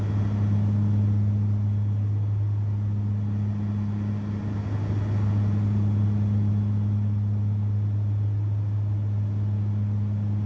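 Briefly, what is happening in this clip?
BAe Jetstream 32's Garrett TPE331 turboprop engines and propellers in flight, heard from inside the cabin: a steady low drone with a higher note that swells and fades.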